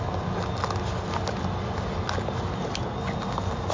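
Hands handling a drysuit and its plastic chest valve and connector, giving a few faint, light clicks and rustles over a steady low hum.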